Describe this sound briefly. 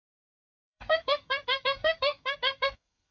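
Mallard duck quacking.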